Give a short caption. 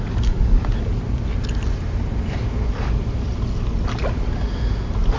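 Low wind rumble on the microphone, with scattered light clicks and ticks from an Okuma Tundra spinning reel as its handle is turned.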